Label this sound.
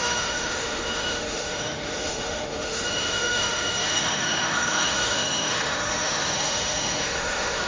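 bandsaw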